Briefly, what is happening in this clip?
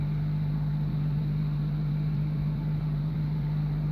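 Aquarium filter pump humming steadily at one low pitch.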